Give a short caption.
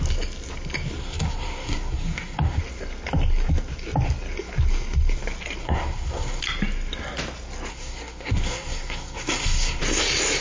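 Close-miked mukbang eating sounds: chewing of chicken stroganoff with rice and crispy shoestring potato sticks, with spoons and a fork clinking and scraping on the plates in many short knocks.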